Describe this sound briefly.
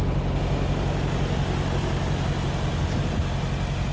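2019 Mercedes-AMG G 63's twin-turbo V8 idling steadily.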